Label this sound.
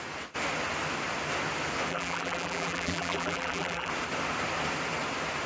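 recurve bow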